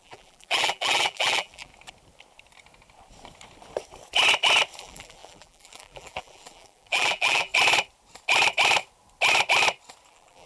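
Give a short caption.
Systema PTW airsoft rifle firing close to the microphone: groups of two to ten quick shots.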